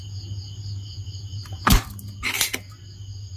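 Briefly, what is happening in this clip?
Spring-loaded desoldering pump (solder sucker) snapping as its plunger is released to suck molten solder from circuit-board joints.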